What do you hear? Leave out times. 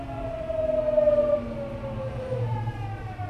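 Hitachi GTO-thyristor VVVF inverter and traction motors of a Tokyu 9000 series electric train whining in several tones that fall steadily in pitch, over the rumble of wheels on rail, heard from inside the car.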